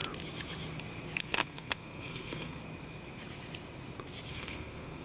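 Crickets chirring steadily in the background, with a few sharp clicks about one and a half seconds in, from handling things at the table.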